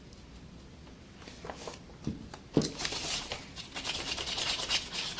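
Nearly dry paintbrush scratching in quick, irregular strokes over a carved wooden figure while dry-brushing acrylic paint onto it. The brushing starts about two and a half seconds in, after a few faint taps.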